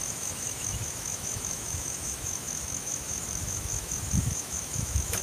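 An insect trilling steadily, a fast, even, high-pitched pulsing chirr. A few soft low bumps and a single click come near the end.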